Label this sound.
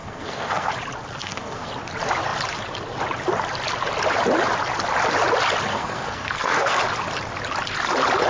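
waves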